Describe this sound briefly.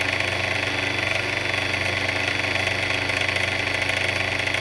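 A big mixer running steadily: a constant mechanical hum with a higher whine over it, unchanging throughout.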